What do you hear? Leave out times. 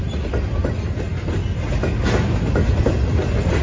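Freight train cars (covered hoppers and tank cars) rolling past close by.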